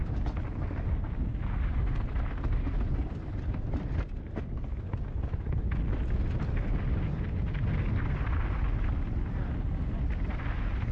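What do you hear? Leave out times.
Wind buffeting a helmet-mounted camera's microphone while a full-suspension mountain bike runs down a rough dirt trail at speed, its tyres rumbling over the ground with frequent rattling knocks over rocks and roots.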